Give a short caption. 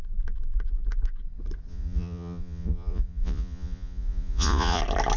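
A red silicone spatula stirring and scraping a wet slime mixture in a small glass bowl, with scattered clicks of the spatula against the glass.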